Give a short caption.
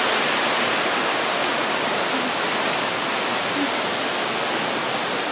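Rushing water of a waterfall and stream.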